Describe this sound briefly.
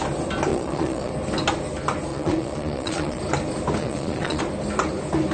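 Semi-automatic cone ice cream crimping machine running: a steady motor hum with frequent, irregular metallic clicks and knocks from the rotary table and crimping head.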